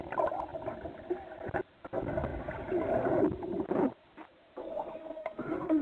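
Muffled underwater sound from a camera under the water: gurgling, bubbling water with wavering sounds that rise and fall in pitch, dropping away briefly about one and a half and three and a half seconds in.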